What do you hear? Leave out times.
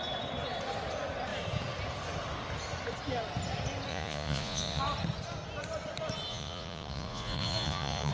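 Indoor volleyball in a large sports hall: the ball being struck and bouncing, with voices of players and spectators throughout.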